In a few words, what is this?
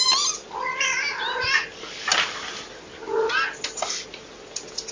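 kitten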